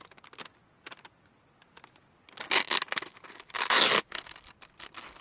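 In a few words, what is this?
packaging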